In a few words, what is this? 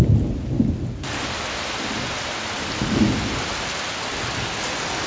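thunderstorm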